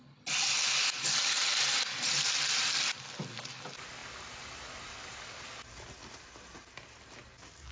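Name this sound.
frying oil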